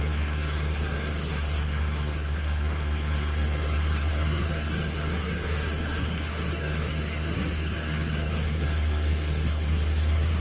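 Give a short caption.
Single-engine light aircraft's piston engine and propeller running with a steady, even drone, heard from inside the cabin.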